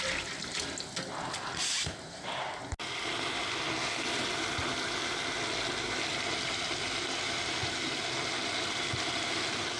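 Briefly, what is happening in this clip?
Tap water running and splashing onto cabbage leaves in a stainless steel sink while they are washed.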